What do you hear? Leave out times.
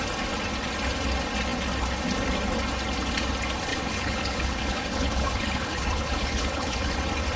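Steady rain falling, with big raindrops splashing.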